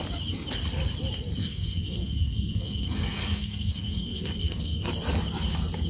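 Insects chirring steadily in the mangrove, a high continuous trill that breaks off briefly about three seconds in, over a low rumble.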